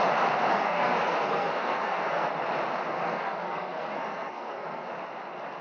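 Audience applauding, a dense even clapping that starts suddenly and slowly fades away.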